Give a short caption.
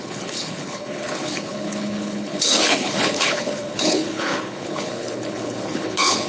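Metal spatula scraping and clinking against a metal wok as fish pieces are stirred in a thick spiced sauce, with the sauce sizzling and simmering underneath.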